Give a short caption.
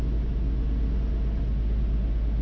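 City bus driving, heard from inside the passenger cabin: a steady low rumble of drivetrain and road noise.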